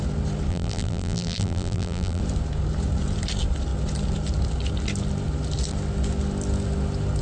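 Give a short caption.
Gloved hands pulling apart cooked chicken and mixing it into rice in a pot: faint, irregular crackles and rustles of plastic gloves and food, over a low steady hum.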